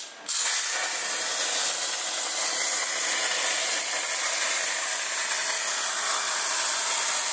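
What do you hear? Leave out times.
Hypertherm Powermax 85 plasma cutter's machine torch cutting steel plate on a CNC table: a loud, steady hiss of the plasma arc and its air jet.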